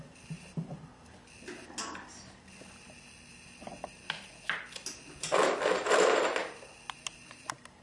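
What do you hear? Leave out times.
Scattered light clicks and knocks of pegs being handled and put into a pegboard.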